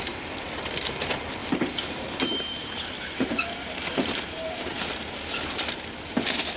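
Talgo Avril high-speed trainset being hauled slowly on temporary transport bogies: irregular clicks, knocks and clanks from the wheels and running gear over the track, with a few brief squeaks, over a steady low rumble from the hauling diesel locomotive.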